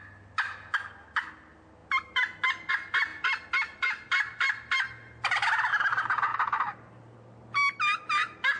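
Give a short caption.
Woodhaven Ninja Tube turkey tube call blown to imitate a wild turkey. It opens with spaced, sharp single notes.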